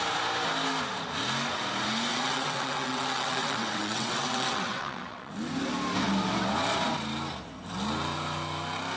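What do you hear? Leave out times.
Lifted mud truck engines revving hard through a mud pit, their pitch rising and falling again and again, with abrupt jumps from one run to the next.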